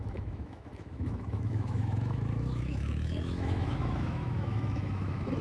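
Yamaha motorcycle engine running at low road speed. About one and a half seconds in it grows louder and then holds steady.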